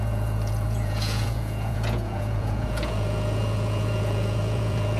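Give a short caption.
Diesel engine of a JCB 3DX backhoe loader running steadily at work, with a few sharp knocks and clanks from the machine.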